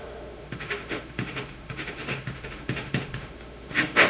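A pen writing on paper: a quick, irregular series of short strokes, two to four a second, as a percent sign and letters are written.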